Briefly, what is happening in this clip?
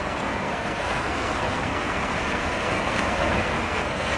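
Waterside ambience: water washing against the shore with wind on the microphone and a faint steady hum, swelling into louder washes a few times.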